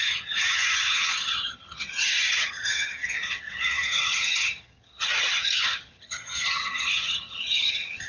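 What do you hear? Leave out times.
Small metal toy tractors with friction motors pushed back and forth over a hard floor, their flywheel gears whirring along with the rolling wheels.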